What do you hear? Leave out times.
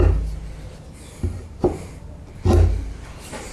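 A bench chisel paring and scraping wood by hand pressure while cleaning out a dovetail, with irregular shaving strokes and light knocks.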